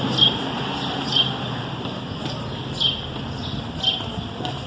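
Footsteps on a paved street: hard shoe heels clicking about once a second over a steady background hum.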